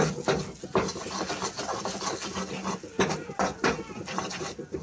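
A spatula scraping and knocking against a kadai, in short strokes that come in two clusters, near the start and again after about three seconds. Between them, spiced paste sizzles as it fries in oil.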